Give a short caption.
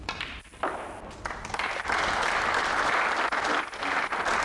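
Snooker audience applauding a century break.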